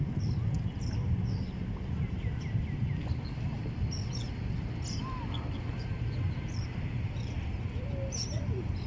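Open-air seaside ambience: a steady low rumble with scattered short, high bird chirps and a few brief gliding calls.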